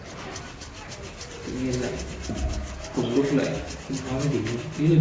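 Colored pencil shading on paper in rapid back-and-forth strokes, a quick scratchy rubbing. From about two seconds in, low pitched pulses come and go, loudest near the end.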